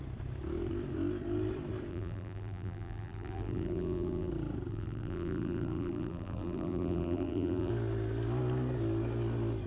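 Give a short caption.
Dirt bike engine running loud and close while being ridden, its pitch rising and falling again and again with the throttle.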